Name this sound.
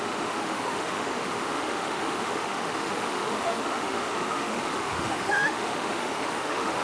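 stream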